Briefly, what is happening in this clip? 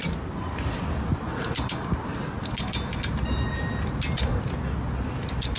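Click-type torque wrench tightening wheel lug nuts: a series of sharp metallic clicks, mostly in quick pairs, the wrench's click marking that a nut has reached the set torque of 89 Nm.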